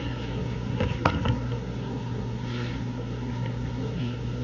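A few light clicks about a second in, from the cap of a seasoned-salt bottle being handled, over a steady low hum.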